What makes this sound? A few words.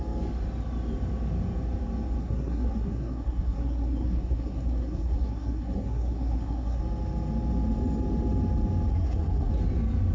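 hum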